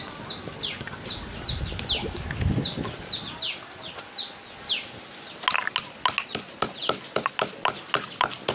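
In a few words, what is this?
mortar and pestle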